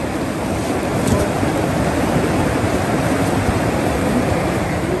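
Steady rushing of fast-flowing stream water.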